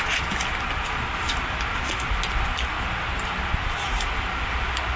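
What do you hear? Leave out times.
Eating and food-handling sounds: scattered small clicks and rustles from chewing and from handling a pizza slice, a paper sheet and a sauce sachet over a cardboard pizza box, over a steady background hiss.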